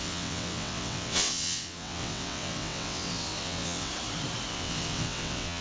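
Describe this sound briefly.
Copper-aluminium tube resistance welding machine cycling.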